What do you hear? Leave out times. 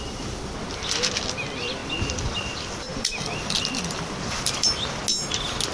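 Walnuts cracked one after another with a brass pestle struck against a brass mortar.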